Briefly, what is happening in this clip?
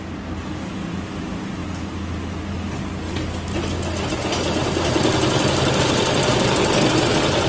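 Domestic sewing machine stitching a seam through black fabric.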